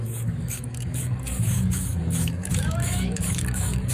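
Aerosol spray paint can hissing in short bursts, over the low, steady hum of a vehicle engine running.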